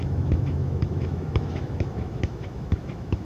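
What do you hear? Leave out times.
Football being juggled with the feet.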